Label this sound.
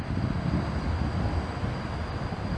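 tram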